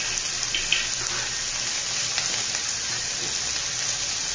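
Chopped onions with whole spices frying in hot oil in a nonstick kadhai: a steady sizzling hiss.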